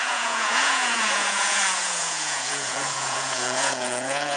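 Rally car engine coming down in pitch as the car slows for a corner. It holds low briefly, then climbs again from about three and a half seconds in as the driver accelerates out.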